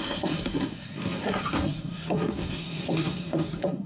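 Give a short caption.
Irregular clicks, knocks and light rattles of hands working at a John Deere 2320 compact tractor's plastic side shroud and wiring connectors, as the wires are being unplugged, over a faint steady low hum.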